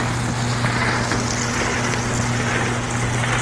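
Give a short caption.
Cleated incline conveyor running with a steady motor hum, and roasted peanuts pouring onto it and rattling as they ride up the belt in a dense hiss.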